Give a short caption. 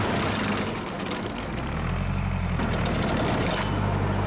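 Farm tractor engine running steadily under load while driving a bush hog rotary mower through grass.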